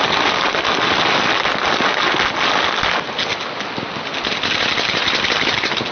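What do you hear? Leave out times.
Steady rain.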